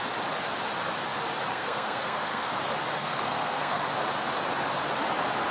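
A steady, even rushing noise with no distinct bird calls or other separate sounds.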